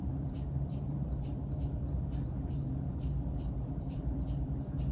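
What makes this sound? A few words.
cricket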